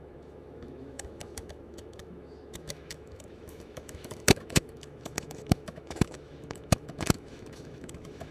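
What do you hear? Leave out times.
Typing on a computer keyboard: irregular key clicks.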